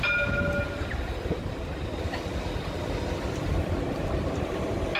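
Luas tram's warning bell ringing twice, a sudden clear ding just after the start and another near the end, each dying away within about half a second. Under it runs the steady low rumble of the approaching tram and the street.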